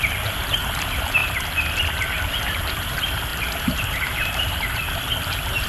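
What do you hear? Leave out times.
Rice-paddy frog chorus.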